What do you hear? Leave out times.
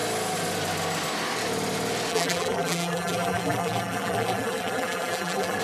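Antique two-stroke engine running on a modern carburetor, its speed dipping briefly and picking up again several times.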